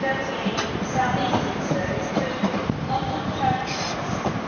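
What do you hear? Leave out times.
Southeastern electric multiple-unit train running along the platform: steady rolling noise with rapid clicks of the wheels over rail joints and short squeals now and then.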